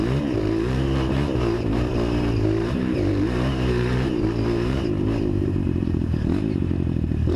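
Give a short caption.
Off-road motorcycle engine running under load, its revs rising and falling over and over as it is ridden along a trail.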